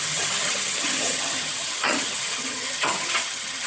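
Sliced capsicum and onion sizzling in hot oil in a nonstick wok as they are sautéed and stirred with a wooden spatula. The spatula knocks sharply against the pan about halfway through and twice near the end.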